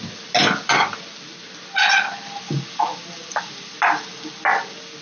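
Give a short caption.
Metal spoon and spatula clinking and scraping against a stainless steel sauté pan as onions and green peppers are stirred: about a dozen irregular clicks.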